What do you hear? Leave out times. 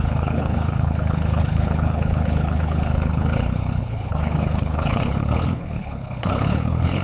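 Goldoni Maxter 60SN tractor's 2.1-litre VM Motori three-cylinder diesel running steadily while the tractor is driven, with the engine uncovered because its hood is missing.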